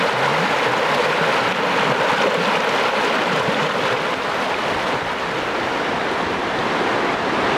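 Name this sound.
river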